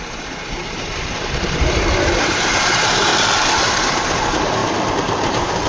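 Large-scale model train running past close by on garden railway track, its wheels rumbling and hissing on the rails. The sound swells to a peak about three seconds in as the locomotive and coaches pass, then fades.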